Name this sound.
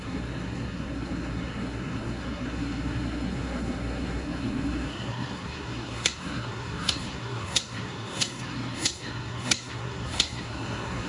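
gas stove igniter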